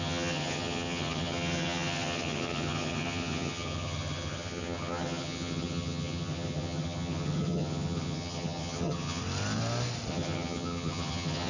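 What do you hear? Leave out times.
Two-stroke petrol hedge trimmer running while cutting a hedge.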